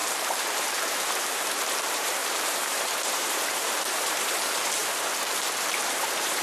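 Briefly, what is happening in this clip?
Steady heavy rain: a dense, even hiss of falling rain, with scattered sharper drop hits.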